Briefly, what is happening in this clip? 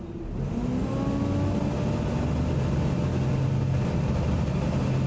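Volvo B7TL double-decker bus under way, heard from the top deck: the Volvo D7C six-cylinder diesel rumbles under a loud, hoover-like drivetrain whine that rises as it accelerates.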